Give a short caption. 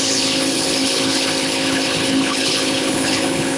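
Pressure washer running steadily: a constant motor hum under the hiss of high-pressure water spraying.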